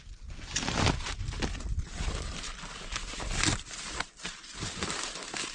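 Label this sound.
rustling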